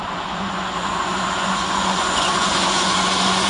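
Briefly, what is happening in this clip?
ScotRail Class 170 Turbostar diesel multiple unit approaching and running through the station at speed without stopping. A steady engine hum and a rushing of wheels on rail grow from faint to loud.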